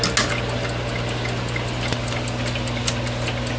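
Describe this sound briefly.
Mantel clocks ticking over a steady low hum.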